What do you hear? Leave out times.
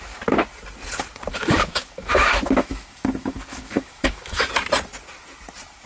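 Metal housing parts and screws of a Homelite XL-100 gas circular saw being handled and taken apart on a wooden bench: scattered knocks, clinks and scrapes as the recoil starter cover comes off.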